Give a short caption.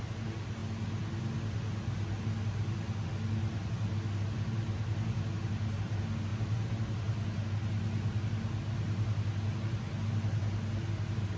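SEPTA Silverliner IV electric multiple unit standing at the platform, its onboard equipment giving a steady low hum made of a few held tones over a wash of noise.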